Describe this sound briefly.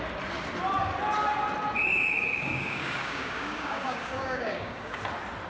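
Ice hockey rink sound of spectators' voices and sharp stick and puck knocks.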